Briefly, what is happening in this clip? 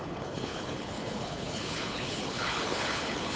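Steady city street background noise: a low rumble of traffic, with no distinct events.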